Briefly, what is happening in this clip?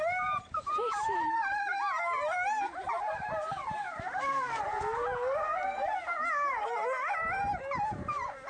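Grey wolves howling in chorus: many overlapping howls that rise and fall in pitch and run on without a break. The pack is answering a keeper's call.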